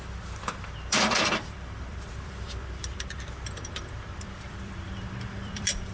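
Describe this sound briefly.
Hand tools working on an engine's open top end.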